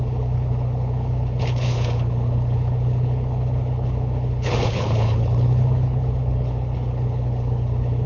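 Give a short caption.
Fitchburg wood chipper driven by a Wisconsin VG4D air-cooled V4 engine, running steadily.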